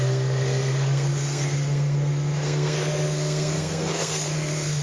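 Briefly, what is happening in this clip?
Motorboat engine running steadily, with wind and water noise.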